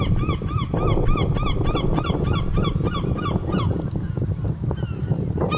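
Geese honking in a rapid run of short calls, about five a second, that stops a little past halfway, over a steady low rumble.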